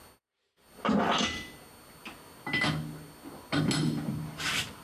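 Threads being hand-tapped with a bottoming tap into a part held in a metal-lathe chuck, the tap and chuck turned by hand in short strokes: a series of clunks and creaks about once a second. There is a brief gap of silence near the start.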